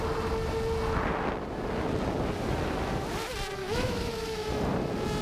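Brushless motors and propellers of a 5-inch FPV racing quadcopter (Multistar Elite motors) whining steadily in flight, with wind rushing over the onboard camera's microphone. About three and a half seconds in the whine dips and wobbles in pitch with a throttle change as the quad flips, then steadies again.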